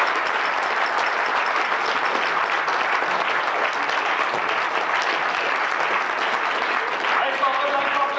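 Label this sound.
applause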